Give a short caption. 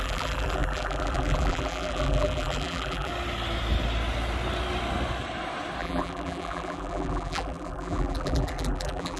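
Heavy diesel machinery running steadily at a dig site: an excavator working beside a dump truck, with a deep engine drone under a wide mechanical rumble. A few sharp knocks come through.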